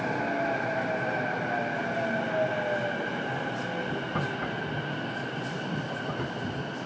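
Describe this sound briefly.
Running noise inside a JR East E233-series electric train's motor car between stations.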